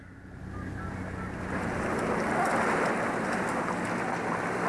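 Shallow water sloshing and lapping around a plastic kayak as it is pushed into the water, with wind on the microphone; it swells up over the first couple of seconds, over a faint low steady hum.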